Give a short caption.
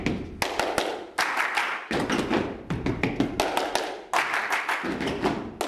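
Group body percussion: hand claps and foot stamps on a hard floor, played in short rhythmic phrases with brief gaps between them. Each strike rings on in a hard-walled room.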